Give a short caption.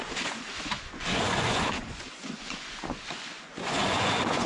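Hobie Tandem Island sailing kayak moving through the water.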